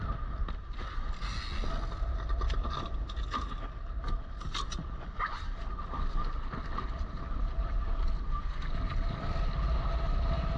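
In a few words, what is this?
sailboat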